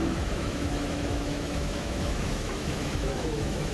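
Loud, steady noise of commercial kitchen extractor hood fans running, with faint voices underneath.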